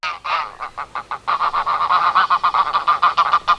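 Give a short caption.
A large flock of geese calling.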